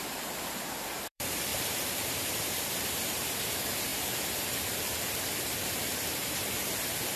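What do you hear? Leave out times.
Steady rush of a fast mountain stream and small waterfall cascading over mossy boulders.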